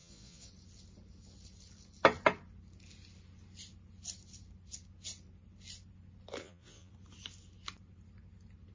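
Seasoning shaker over a bowl of rice: two sharp clicks, then a string of light taps and rattles about every half second as it is shaken, over a steady low hum.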